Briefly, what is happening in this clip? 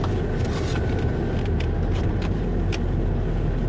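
Ford F-250 Super Duty's 6.7 diesel running steadily, heard as a low rumble inside the cab, with a few light clicks scattered through.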